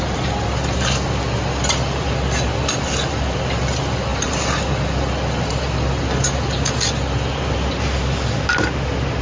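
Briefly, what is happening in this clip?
Chinese cleaver chopping crispy deep-fried chicken on a thick cutting board.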